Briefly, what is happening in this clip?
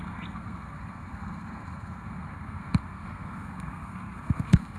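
Sharp thuds of a football being handled and kicked on artificial turf.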